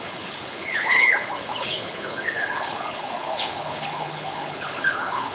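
Several birds chirping and calling over one another, with a louder call that rises and falls about half a second in.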